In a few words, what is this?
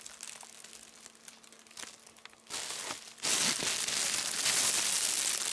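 cat tunnel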